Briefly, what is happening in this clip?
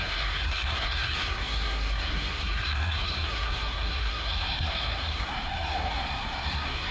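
Rental go-kart engine running at speed, heard from the onboard camera with heavy wind rumble on the microphone.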